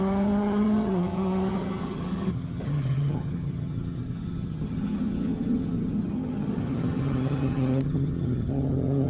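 Yamaha Tracer 9 GT's 890 cc inline three-cylinder engine through a Leovince LV Race exhaust, ridden hard on a winding road: the revs climb slowly, with a drop about two and a half seconds in. Near the end the engine sound cuts off abruptly and a quieter steady tone holds.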